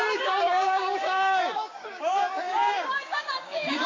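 Speech: several voices talking loudly over one another in a crowded hall, raised as in an argument.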